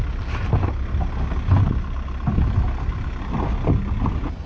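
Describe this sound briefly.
Cars driving slowly over a rough track strewn with rocks and boulders: engines running under load, with repeated knocks and crunches from tyres and suspension meeting stones.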